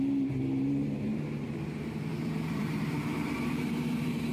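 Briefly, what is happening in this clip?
Chiltern Railways Class 168 'Clubman' diesel multiple unit pulling away, its underfloor MTU six-cylinder diesel engines running under power with a droning note that shifts in pitch as the train gathers speed.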